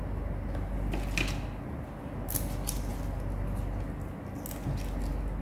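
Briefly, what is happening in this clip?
Fresh rocket (gergir) leaves handled in a plastic basin: leaves rustling and stems snapping as they are picked off, giving irregular crisp clicks over a steady low hum.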